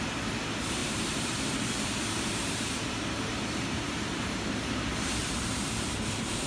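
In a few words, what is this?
background noise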